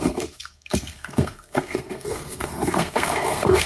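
Packing material and cardboard rustling and crinkling as an item is worked out of a box, with scattered small handling knocks. Near the end comes a brief pitched sound, the loudest thing here.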